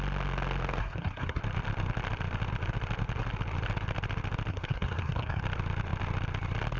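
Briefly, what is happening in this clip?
Go-kart powered by a 10 hp snowblower engine, a single-cylinder four-stroke, running while driving, its pitch rising and falling as the throttle changes.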